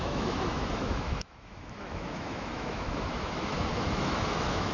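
Small waves breaking and washing up a sandy beach. About one and a half seconds in there is a sharp click and the sound drops away suddenly, then the surf noise builds back up.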